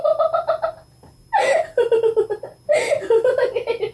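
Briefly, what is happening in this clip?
Girls laughing and giggling without words, in several bouts with short breaks between them.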